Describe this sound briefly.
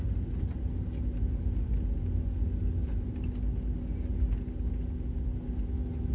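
Cabin noise of an Airbus A320neo on its landing roll: a loud, steady low rumble from the runway and engines, with a steady hum through it, as the deployed ground spoilers slow the jet.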